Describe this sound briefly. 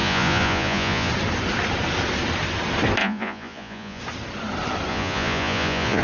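Steady rushing of wind and sea around a sailing catamaran in strong wind and big swells.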